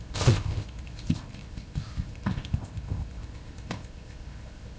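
A handful of light, irregular knocks and taps, the loudest about half a second in and a sharp click near four seconds.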